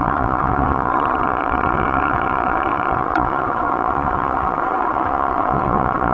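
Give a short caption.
Steady, muffled road and wind noise of a bicycle rolling along asphalt, with three sharp clicks.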